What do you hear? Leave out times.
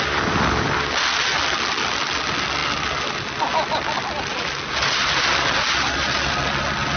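Motorcycle engine running steadily at cruising speed under a heavy rush of wind on the microphone.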